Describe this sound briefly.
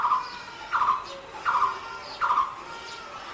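Blue-throated barbet calling.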